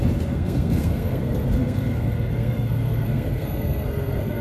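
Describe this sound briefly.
Inside a Volvo B9TL double-decker bus under way: the diesel engine drones over road rumble, swelling and easing as the bus accelerates and slows.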